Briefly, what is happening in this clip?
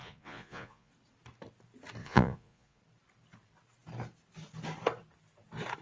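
Shiny trading-card pack wrapper crinkling and rustling in the hands and against a wooden table in irregular short bursts.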